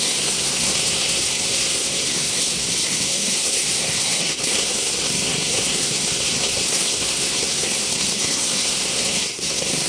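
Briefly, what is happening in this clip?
Band sawmill cutting teak wood: a steady hiss of the blade running through the timber over the machine's running noise.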